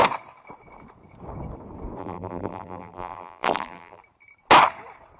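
Three shotgun shots: one just after the start, then two more about three and a half seconds later, a second apart.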